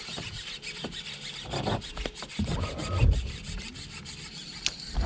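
Irregular rubbing and scraping with scattered soft knocks, and a dull thump a little after three seconds in.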